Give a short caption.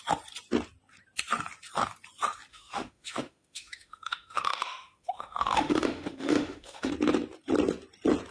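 Hard ice cubes being bitten and chewed.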